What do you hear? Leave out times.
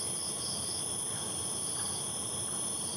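Night insects such as crickets chirping without pause.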